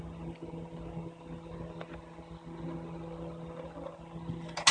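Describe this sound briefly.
Steady electrical hum from bench equipment under quiet handling of a phone.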